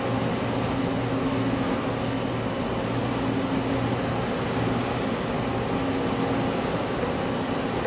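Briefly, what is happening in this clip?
Steady machine-shop running noise: a loud, even hiss with a thin high whine over it and a low hum that comes and goes.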